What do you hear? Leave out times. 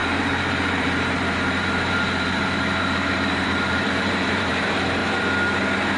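Komatsu HD785 haul truck's V12 diesel engine running steadily at close range.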